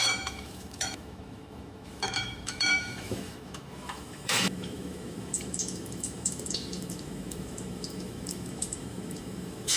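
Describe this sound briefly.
Stir-frying in a wok: a metal utensil clinks and taps against the pan with a ringing note, over a faint sizzle.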